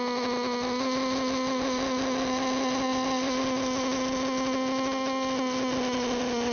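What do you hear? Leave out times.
Pulse MIG welding arc from an ESAB Warrior Edge power supply.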